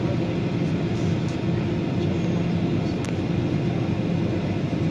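Airliner cabin noise on approach to landing: a steady low drone of the engines and rushing air, heard from inside the cabin.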